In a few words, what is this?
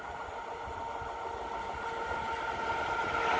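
passenger train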